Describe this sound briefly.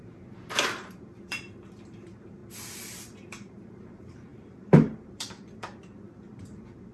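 Hair-styling tools being handled: several sharp clicks and knocks.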